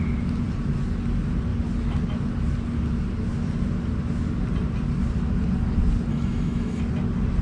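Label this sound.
ambient noise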